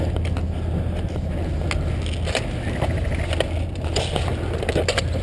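A few separate sharp clicks over a low steady rumble, then a short patter of lighter clicks and rattles near the end, from airsoft play: gear and rifle knocking, or BBs striking.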